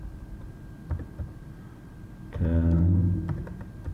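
Computer keyboard being typed on, a few faint key clicks, with a voice sounding briefly about two-thirds of the way through.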